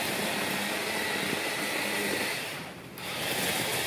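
Milwaukee M12 Hatchet battery pruning chainsaw running as it cuts brush, a steady electric-motor whine. It stops briefly about three seconds in, then runs again.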